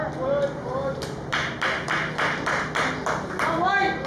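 One person clapping hands close by, about nine sharp claps at roughly three a second, after a second or so of shouted voices.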